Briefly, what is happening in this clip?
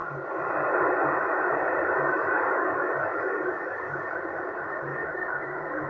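A Yaesu HF transceiver's loudspeaker giving a steady rush of 27 MHz band noise, squeezed into a narrow voice band.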